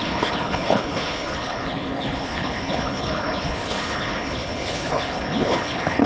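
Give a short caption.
Outdoor ambience.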